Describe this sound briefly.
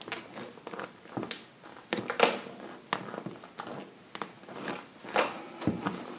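Knife blade scraping and cutting into the plastic heel air unit of a Nike Air Max 2013 sneaker: faint, irregular crackles and scratches.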